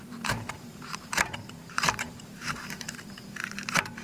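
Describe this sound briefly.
Cleaver-style kitchen knife chopping onion and green chilli on a wooden cutting board.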